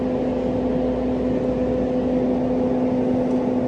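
A nearby engine running at a steady speed: a constant hum that holds one pitch throughout, over a rough noisy background.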